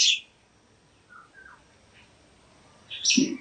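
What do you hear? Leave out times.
A bird calling in short, harsh notes.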